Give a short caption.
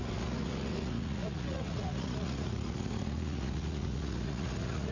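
A loud, steady low rumble with indistinct voices, no words clear enough to make out.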